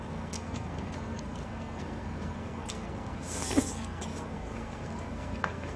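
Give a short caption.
Close-miked eating sounds: chewing rice.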